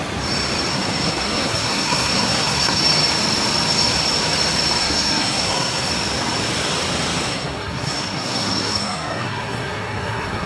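Busy city street traffic: a steady rumble of passing cars, vans and buses, with a thin high whine over it that drops out briefly about seven seconds in.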